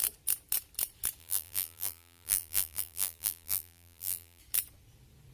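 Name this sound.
ratchet wrench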